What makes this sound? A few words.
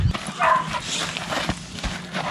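dog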